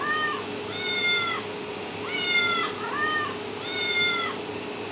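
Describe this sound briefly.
Recorded cat meows played back with the high frequencies cut away by EQ, so they sound muffled, as if the cat were behind a microwave door.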